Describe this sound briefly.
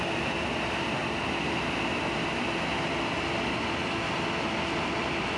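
Yanmar AW6120 rice combine harvester's diesel engine running steadily at high revs close up while its unloading auger empties the full grain tank into a truck: a loud, even drone with a constant hum.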